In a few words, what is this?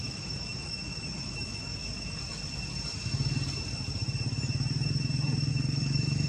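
vehicle engine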